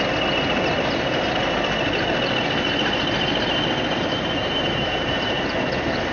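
Class 20 diesel locomotive's English Electric engine running steadily as it moves light engine, with a steady high whistle held over the engine noise.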